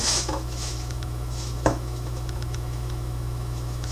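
Steady low electrical hum, with a few faint ticks and rustles of cardboard packaging being handled and one slightly clearer click about two seconds in.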